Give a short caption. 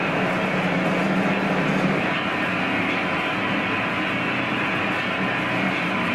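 Large rotating stainless steel roasting drum running: steady machinery noise with a hiss.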